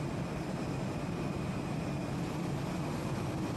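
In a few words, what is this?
jet aircraft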